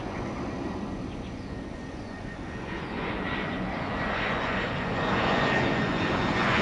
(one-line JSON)
{"title": "中華路, Dayuan Dist., Taoyuan City - The plane flew through", "date": "2017-08-18 15:47:00", "description": "Landing, The plane flew through, traffic sound, birds sound\nZoom h2n MS+XY", "latitude": "25.07", "longitude": "121.21", "altitude": "24", "timezone": "Asia/Taipei"}